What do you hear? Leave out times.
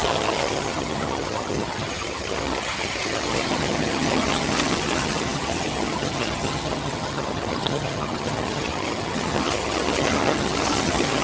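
Shallow river riffles rushing and splashing over rocks: a continuous whitewater noise that swells and eases as the kayak runs through the rough water.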